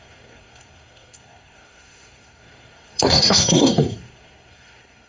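Small iron finger plates and chainmail rings clattering onto a table as a half-made armoured glove is pulled off: a brief burst of metallic clinks a little over two and a half seconds in, after a couple of faint clicks.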